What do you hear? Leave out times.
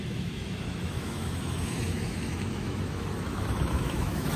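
Wind buffeting a phone's microphone during a bicycle ride, mixed with road traffic noise.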